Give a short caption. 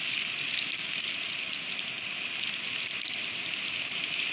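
Freezing rain falling on an eagle nest: a steady hiss with many small, irregular ticks of ice striking.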